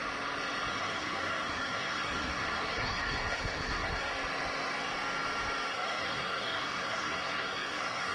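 Electric heat gun blowing hot air steadily, shrinking heat-shrink tubing over a crimped wire connector; the rush of air carries a steady hum and falls away near the end as the gun is switched off.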